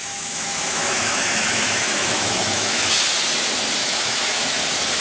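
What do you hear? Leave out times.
Abrasive media blaster's nozzle spraying blast media on compressed air against a 1965 Chevy C-10's sheet metal, stripping the paint down to bare metal: a steady, loud hiss.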